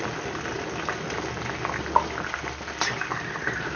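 Battered sweetcorn fritters deep-frying in hot oil in a wok: a steady sizzle with scattered small pops as the oil spits from the water in the sweetcorn. About three seconds in, a metal spatula clinks once against the wok, which rings briefly.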